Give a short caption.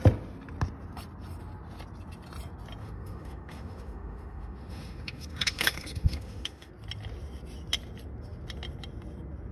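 Parts of a disassembled electric coolant pump being handled: scattered light clicks and taps.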